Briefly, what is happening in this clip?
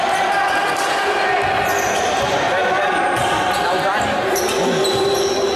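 Basketball game sound in a large indoor hall: a ball bouncing on the court, with players' and coaches' voices echoing, and the loudness staying even throughout.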